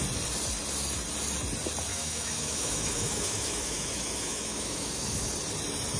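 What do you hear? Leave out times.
Steady hiss of water spraying from a garden hose onto concrete, with a malamute snapping at the spray.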